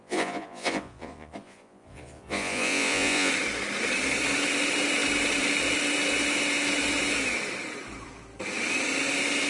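Electric blender grinding basil leaves, garlic and grated parmesan into pesto. After a few clicks as it is handled, the motor starts about two and a half seconds in and runs steadily with a whine, runs down and stops near eight seconds, then starts again abruptly.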